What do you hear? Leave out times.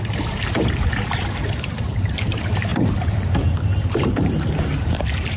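Kayak paddle strokes in a clear-hulled kayak.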